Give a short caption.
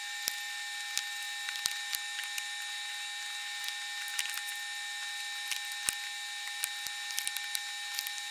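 Scattered light clicks and taps of prismatic LiFePO4 battery cells being handled and set into place, over a steady hiss with a faint high whine.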